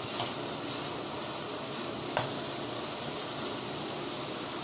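Pork pieces sizzling in hot oil in a steel wok, a steady high hiss, with one sharp click about two and a half seconds in.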